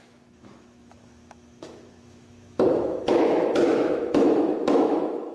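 A claw hammer strikes the wooden frame of a nailed triangle dome panel: a few light taps, then about five heavy blows roughly half a second apart, starting about two and a half seconds in, as the nails are driven home.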